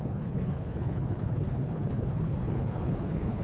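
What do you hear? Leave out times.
Wind rushing over the microphone of a camera carried by a paraglider in flight: a steady low rumble of airflow noise.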